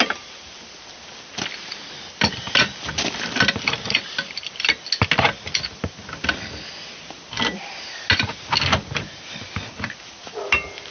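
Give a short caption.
Pipe wrench and adjustable wrench tightening a threaded black steel gas pipe into an elbow fitting: irregular metal clicks and clinks of the wrench jaws and threads.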